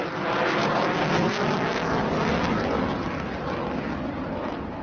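Airplane flying past, its engine noise swelling to a peak about one and a half seconds in and then slowly fading.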